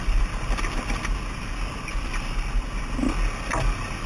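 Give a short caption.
Enduro motorcycle engine revving up and down under throttle, its pitch rising and falling over and over.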